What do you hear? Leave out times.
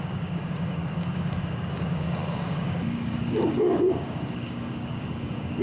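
A cow mooing for food.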